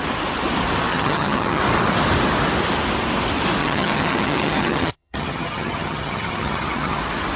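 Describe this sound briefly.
Sea surf washing on a pebble and boulder shore.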